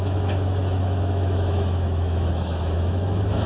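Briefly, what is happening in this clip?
Interior of a New Flyer XN40 natural-gas bus under way: a steady low drone from its Cummins Westport L9N engine over road noise.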